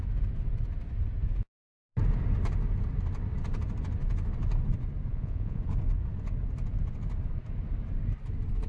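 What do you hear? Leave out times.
Road and engine noise inside a moving car's cabin.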